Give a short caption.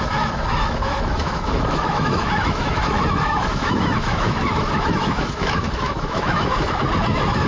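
Sur-Ron electric dirt bike being ridden: a steady, slightly wavering motor whine over irregular low thumps.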